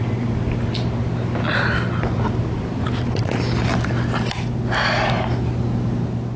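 Handling noise from a camera being picked up and moved: rustling and brushing, with a few sharp knocks a little past halfway and one more about a second later, over a steady low hum.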